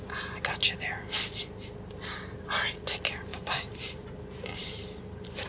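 A man whispering in short breathy phrases over the steady low hum of the parked car's running engine.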